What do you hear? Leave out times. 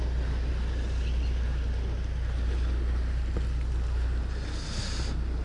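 Wind buffeting the microphone on a fishing boat at sea, over a steady low hum from the boat and the wash of water.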